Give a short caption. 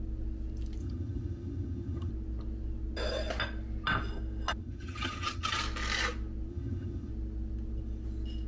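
Dishes and food containers being handled: scattered sharp clinks and knocks with some rustling.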